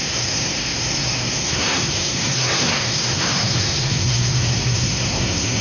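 Pen-style rotary tattoo machine running with a low steady hum while lining a tattoo, under a constant hiss. There are two soft brushing sounds about one and a half and two and a half seconds in.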